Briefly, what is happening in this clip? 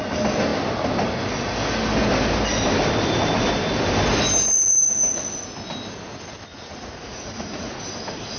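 Autorack freight cars rolling past close by: a steady rumble of steel wheels on rail.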